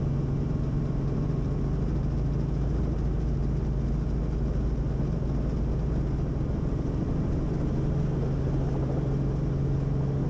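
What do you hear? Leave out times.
Helicopter's engine and rotor running steadily, a constant heavy drone with a low hum.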